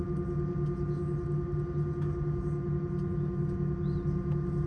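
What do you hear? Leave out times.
Airbus A319 jet engines idling, heard from inside the cabin as a steady hum with a few held tones over a low rumble, while the aircraft stands on the ground waiting to take off.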